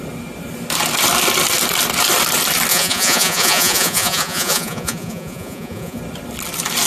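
Clear plastic pepperoni pack crinkling as it is handled, for about four seconds starting about half a second in, with a brief rustle again near the end.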